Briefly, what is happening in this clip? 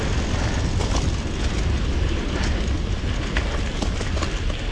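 Mountain bike riding along a forest trail: a steady low rumble of wind and tyre noise on the microphone, with scattered light clicks and rattles from the bike.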